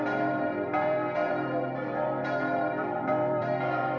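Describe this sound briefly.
Full peal of a church's swinging bells, most of them cast by Johann Hahn of Landshut, the largest tuned to A-flat, all ringing together.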